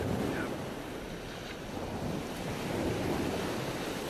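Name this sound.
wind and waves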